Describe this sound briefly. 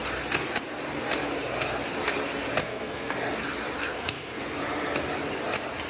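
Vacuum cleaner running steadily as its floor head is worked over tiled stair steps, with frequent sharp clicks and taps.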